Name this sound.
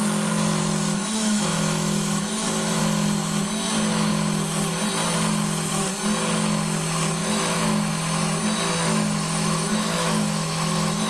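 CNC router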